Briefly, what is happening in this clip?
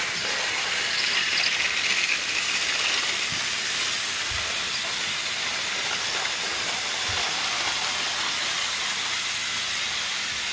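A steady hiss throughout.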